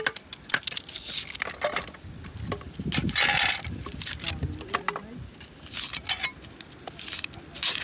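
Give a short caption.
Scattered sharp snaps and knocks of dry wooden sticks being broken and stacked for a cooking fire.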